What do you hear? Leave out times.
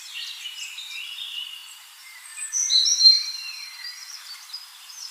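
Birds chirping faintly in the background.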